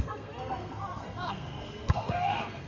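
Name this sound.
volleyball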